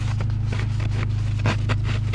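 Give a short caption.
Small plastic clicks and scrapes as a cabin air filter is pushed and squeezed into its housing behind the glovebox of a Fiat Grande Punto, over a steady low hum.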